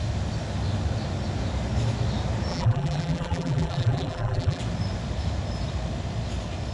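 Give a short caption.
Outdoor ambience.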